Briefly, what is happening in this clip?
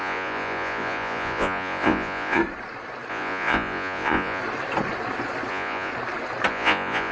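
A steady rushing noise like a running stream.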